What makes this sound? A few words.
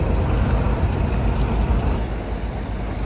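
boat engine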